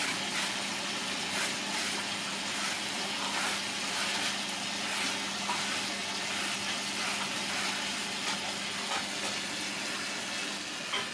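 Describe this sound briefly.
Hand rubbing and scraping along a wet snake's scaly body on a wet concrete floor: an irregular run of short, sharp rasps as the snake is cleaned. Beneath them is a steady hiss of running water.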